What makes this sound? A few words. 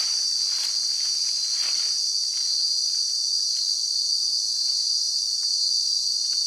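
insects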